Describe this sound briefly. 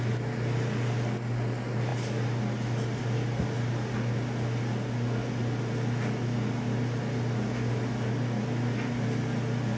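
Steady mechanical hum with a low drone, with a few faint ticks scattered through it.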